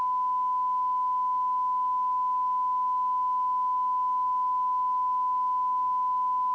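Audioline PT340 FM CB radio's loudspeaker reproducing the signal generator's test tone: a steady, unchanging pure tone. It is the demodulated audio of a strong S9 (100 microvolt) test signal being received during receiver alignment.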